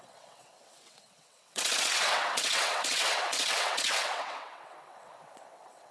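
G9 firearm firing on full auto: about one and a half seconds in, a rapid burst of shots, then four short bursts about half a second apart. The echo dies away after the last burst.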